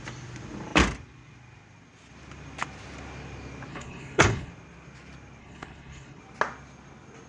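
Car doors of a 1992 Honda Accord Maestro sedan being shut: two loud slams, about a second in and about halfway through, with lighter thuds between them and near the end.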